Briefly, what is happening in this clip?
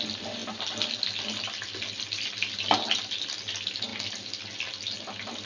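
Peeled pointed gourd (potol) pieces frying in hot oil in a pan: a steady crackling sizzle, with a few sharp clicks of a spatula turning them.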